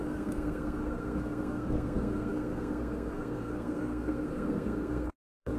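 Steady background hum and hiss with a constant tone. It cuts out completely for about a third of a second near the end.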